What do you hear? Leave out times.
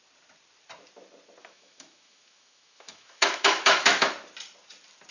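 Rusty metal strap being pulled by hand away from a wooden pinball cabinet edge where it is nailed on. A few faint clicks.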